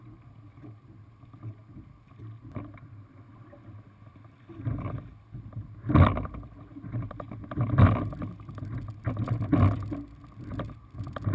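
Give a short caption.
Single racing scull being rowed, heard from the boat itself: a knock from the oars and rigging at each stroke over the wash of water and wind.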